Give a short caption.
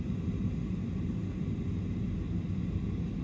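Steady low cabin drone inside a Boeing 737-700 in flight: airflow over the fuselage and the CFM56-7B turbofan engines, heard from a forward window seat, with a faint steady hum.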